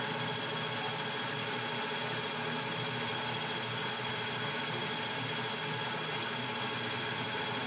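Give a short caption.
Metal lathe running at a steady speed with its four-jaw chuck spinning: an even mechanical hum with a constant high tone.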